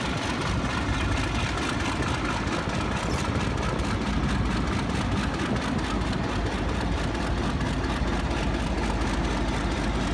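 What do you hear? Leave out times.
A Pakistan Railways PHA-20 diesel-electric locomotive's engine running steadily as it pulls a train slowly past.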